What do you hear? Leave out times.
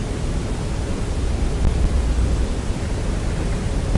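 Loud, steady hiss with a low rumble underneath, picked up by a nest camera's outdoor microphone; no bird calls stand out from it.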